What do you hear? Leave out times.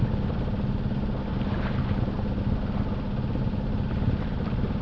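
A sailboat's auxiliary engine running steadily under power in a calm, with a constant low hum. Now and then a faint wash of water is heard along the hull.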